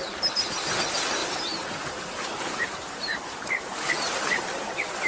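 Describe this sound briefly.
Small songbirds chirping and twittering over a soft steady hiss.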